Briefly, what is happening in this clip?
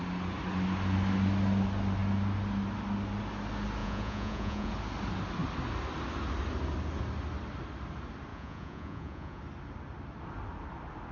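Road traffic.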